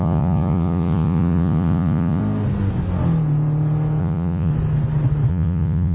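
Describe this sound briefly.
Ford Sierra Sapphire's Pinto four-cylinder engine on twin Weber DCOE carburettors, heard from inside the cabin. It revs up steadily through a gear.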